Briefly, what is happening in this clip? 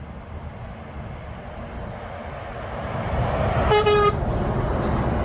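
A truck and trailer approaching and passing, its engine and tyre rumble building as it comes closer.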